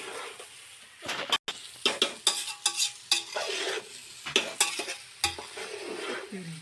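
A metal spatula scraping and knocking against the sides of a large aluminium pot as fried rice is stirred and tossed, with a light sizzle underneath. The strokes come in quick irregular runs, most of them from about one and a half seconds in.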